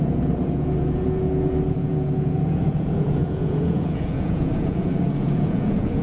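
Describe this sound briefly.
Mercedes-Benz Citaro G articulated CNG bus heard from inside while under way: its gas engine drones steadily, with a faint whine from the ZF six-speed automatic gearbox that slowly rises in pitch and levels off.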